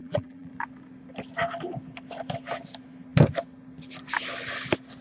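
Hands handling a boxed trading-card set on a table: scattered light clicks and scrapes, one sharper knock a little past the middle, then a short rustling hiss. A steady low electrical hum runs underneath.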